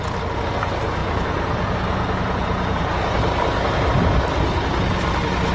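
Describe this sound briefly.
Scania R450 tractor unit's 13-litre six-cylinder diesel idling steadily.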